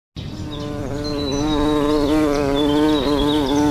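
A bee buzzing close by, a steady droning hum that wavers slightly in pitch, starting about a third of a second in and swelling up, with faint high chirps above it.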